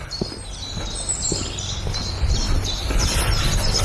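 Small birds chirping and singing in scrubland, over a low rumble of wind on the microphone, with a few scuffing footsteps, the loudest a little before the end.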